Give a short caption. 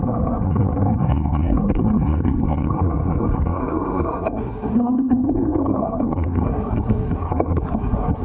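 Loud, steady rumble of wind buffeting the microphone of a camera on a moving bicycle, over the noise of tyres on gravel.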